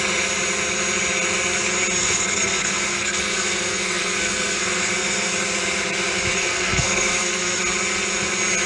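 Camera drone hovering, its propellers giving a steady whine of several even tones with a small bump about three-quarters of the way through.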